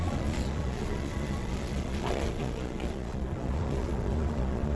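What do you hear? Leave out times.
Steady low machine rumble with a constant hum, from the machinery of a building's garbage room, with a few brief knocks as plastic garbage bags are handled.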